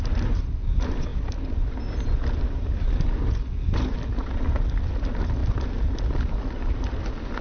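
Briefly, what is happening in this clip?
Wind buffeting a GoPro's microphone while riding a mountain bike, a steady heavy rumble. Over it comes a scatter of small clicks and rattles from the bike and its tyres on a dirt trail.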